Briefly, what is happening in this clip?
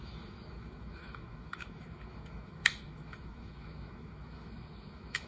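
Plastic slider of an ADATA UC300 retractable USB-C flash drive clicking into its stops.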